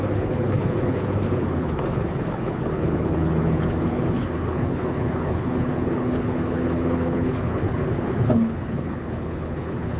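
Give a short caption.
Car engine and road noise heard from inside the cabin while cruising, the engine note rising and falling with throttle and speed.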